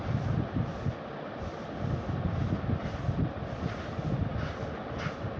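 Steady background hiss with uneven low rumbling and a few brief faint rustles; no speech.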